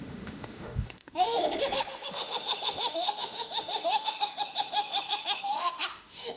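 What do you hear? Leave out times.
Babies laughing.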